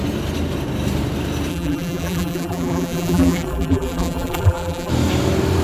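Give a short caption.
Scania OmniCity single-decker bus's diesel engine and drivetrain heard from inside the passenger saloon as it drives, its pitch rising and falling several times as the bus pulls away and eases off. There are a few short rattles or knocks along the way.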